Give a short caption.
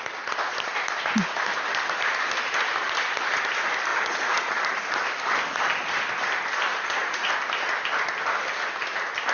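Audience applauding in a hall.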